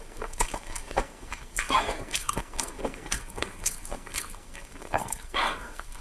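A large sauce-coated prawn being torn apart by hand and its shell bitten and crunched: a steady run of irregular, crisp clicks and cracks.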